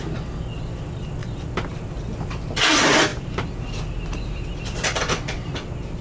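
Trading cards being handled and shuffled by hand: faint rustles and clicks of cards sliding over one another, with one brief, louder swish about three seconds in.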